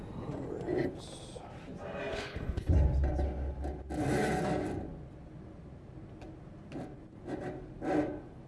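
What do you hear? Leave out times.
Handling noise from a laptop being set up on a wooden lectern: irregular knocks, rubbing and scraping.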